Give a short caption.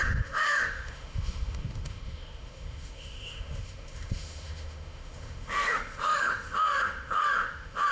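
Large-billed (jungle) crow cawing: a run of four harsh caws.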